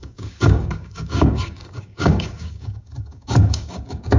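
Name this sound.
hand saw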